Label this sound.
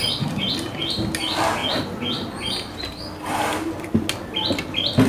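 bird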